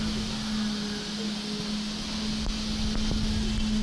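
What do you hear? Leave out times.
Wind buffeting the microphone with a rough low rumble, over a steady low hum and a few faint clicks.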